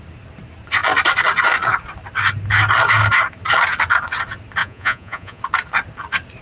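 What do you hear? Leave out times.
Black marker tip scribbling on watercolour paper: several bursts of scratchy back-and-forth scribbling with short pauses between, ending in a run of quick short strokes.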